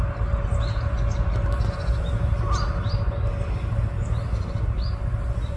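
Steady low rumbling noise on the microphone with a faint steady hum, and several short, high bird chirps scattered through it.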